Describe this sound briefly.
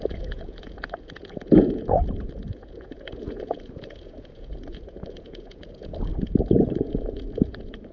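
Muffled underwater sound of a snorkeler swimming over a reef, heard through a submerged action camera.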